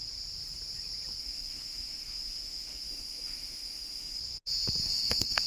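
A steady, high-pitched chorus of insects droning without a break. About three-quarters of the way through it cuts out for an instant and comes back louder, with a few short sharp clicks just after.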